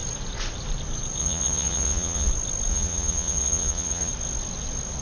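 Crickets trilling steadily in high, continuous tones, with a faint rapid pulsing among them. Low rumbling handling noise runs underneath.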